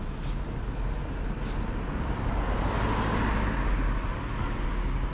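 Road traffic outdoors: a steady low rumble with a vehicle passing by, its noise swelling to a peak about two and a half to three and a half seconds in and then fading.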